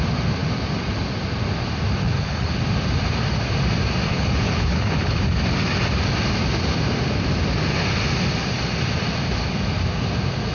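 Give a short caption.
Heavy surf surging and breaking against rocky sea cliffs, the wash swelling and easing in long waves, with wind rumbling on the microphone.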